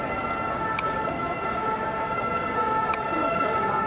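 Church pipe organ holding a steady chord of several sustained notes during a mass, over the murmur of a crowd.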